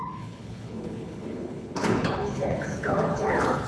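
A steady elevator arrival chime tone ends about half a second in. About two seconds in, a ThyssenKrupp elevator car's stainless-steel doors slide open.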